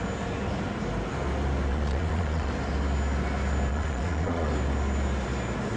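Andreoni Standard 12 multi-spindle copy-milling machine (pantograph router) running, its spindles milling wooden blanks: a steady mechanical noise. A deep low drone swells in about a second in and drops away near the end.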